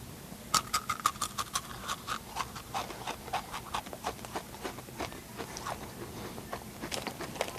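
Takis rolled tortilla chips being crunched and chewed loudly with the mouth open, heard as a quick, irregular run of crisp cracks. The crinkle of the chip bag mixes in as a hand reaches into it.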